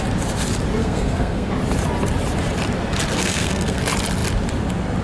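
Plastic wrapping around bundled cables crinkling in short bursts as it is handled in a cardboard box, over a steady low background noise.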